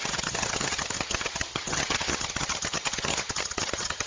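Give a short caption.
Lesli Cone of Crackling fountain firework spraying sparks, with a dense, continuous hiss and crackle of countless tiny pops.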